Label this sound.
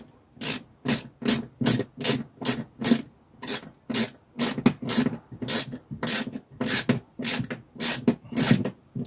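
ratchet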